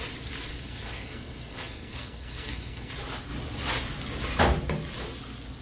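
Wooden spoon stirring shredded chicken around a stainless steel pot, with a light sizzle as butter melts into it on the heat. A single sharp knock, the loudest sound, comes about three-quarters of the way through.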